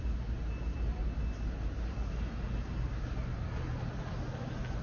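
Steady low rumble of city road traffic, with an engine hum that settles into a steady tone about three seconds in.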